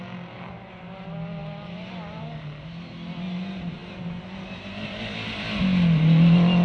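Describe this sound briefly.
Rally car engines revving hard through gear changes as several cars pass one after another, the pitch climbing and dropping with each shift.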